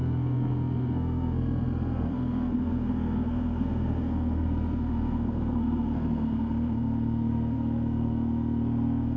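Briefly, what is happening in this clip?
A vehicle's engine running steadily while driving, a constant low drone with road hiss.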